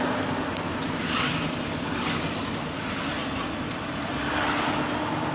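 Steady road and engine noise heard inside a moving vehicle's cabin.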